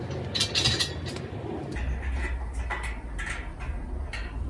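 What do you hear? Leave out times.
Scattered light clicks and taps of bench parts and tools being handled during flat-pack assembly, over a low hum.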